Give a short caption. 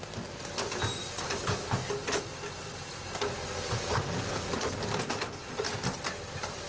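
Broken limestone clattering and knocking as an excavator bucket tips it into a JCB articulated dump truck's steel body.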